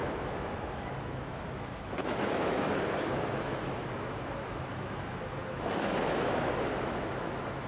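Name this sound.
fireworks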